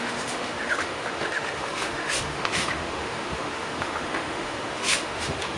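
Domestic duck pecking and dabbling at food in a plastic bowl: scattered sharp clicks and taps of the bill against the bowl, the loudest about four and a half seconds in, over a steady hiss.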